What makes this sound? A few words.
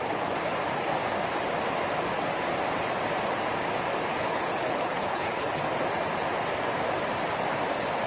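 rain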